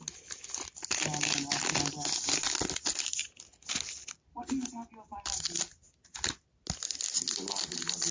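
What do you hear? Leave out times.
A Panini Mosaic football card pack's wrapper being torn open and crinkled by hand, in three spells of crackly rustling.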